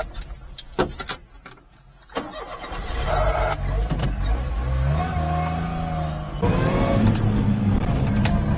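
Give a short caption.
Supercharged, carbureted Daihatsu Hijet mini-truck engine restarting after a stall.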